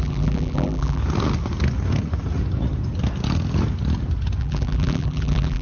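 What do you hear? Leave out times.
Engines of several large touring motorcycles running as they ride slowly past, one after another, with a steady low rumble throughout.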